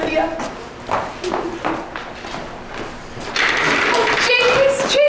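Actors speaking lines in a stage play, with short pauses between phrases.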